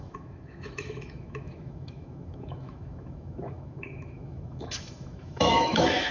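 Drinking from a stainless steel tumbler: faint swallows and liquid sounds with small clicks. Near the end come a couple of loud sudden sounds and a loud breathy gasp as the drink finishes.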